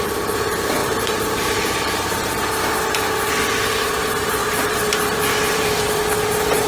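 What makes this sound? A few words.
adhesive machine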